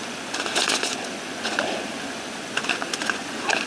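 Irregular slaps and rustles of freshly caught fish flapping in a nylon cast net on grass, a few sharp hits spread over the seconds with the loudest about a second in.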